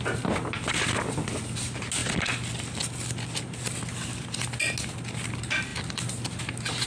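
Light household clatter: scattered short knocks and clicks, with a few brief ringing clinks about five seconds in, like dishes and cutlery being handled.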